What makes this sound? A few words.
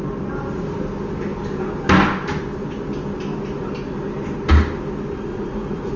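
cupboard door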